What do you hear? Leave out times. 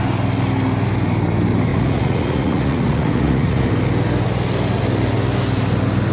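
Stiga Park front-deck ride-on mower running steadily while mowing grass.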